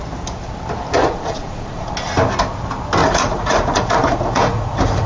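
Clicks and light metal knocks of hands fitting sheet-metal drive-bracket parts inside an open desktop computer case: a few at first, then several a second from about halfway through, with two sharper clicks near the end.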